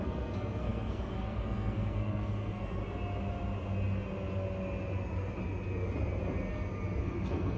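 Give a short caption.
Inside a JR E235-1000 series electric train running on rails: a steady low hum and wheel rumble, with faint whining tones from the Mitsubishi full-SiC VVVF inverter and traction motors, as the train nears a station.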